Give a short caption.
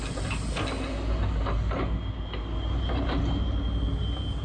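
Hitachi wheeled excavator's diesel engine running with a steady low rumble. Gravel crunches and clatters repeatedly under the machine.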